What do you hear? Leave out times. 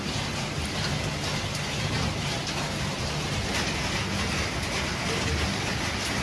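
Refrigerator-recycling plant machinery running: vibrating separators and conveyors give a steady low hum under a dense, constant rattle of shredded fragments.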